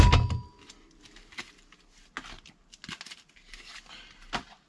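A loud knock of hands against the sheet-metal air-handler cabinet at the start, with a brief ringing tone. It is followed by faint scattered clicks and rustles as hands work inside the coil compartment.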